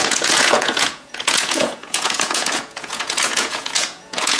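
Plastic piping bag packed with butter slime crinkling and clicking as it is handled and pulled out of a cup, in several rapid crackly bursts with short pauses between.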